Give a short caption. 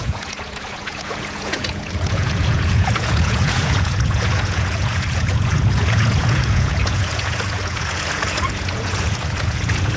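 A Prindle 18 catamaran under sail, its hulls rushing and splashing through the water.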